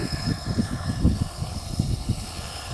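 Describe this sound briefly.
Radio-controlled model helicopter in flight: a steady high whine from its motor and rotor, gliding slowly in pitch as it passes back and forth.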